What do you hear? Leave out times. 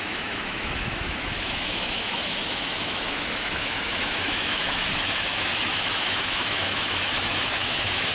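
Shallow river water spilling over the lip of a low concrete weir and splashing onto rocks below.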